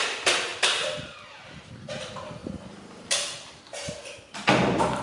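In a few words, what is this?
dog eating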